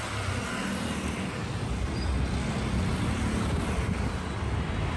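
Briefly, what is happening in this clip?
Dense city road traffic: engines and tyres running steadily, with vehicle horns tooting several times.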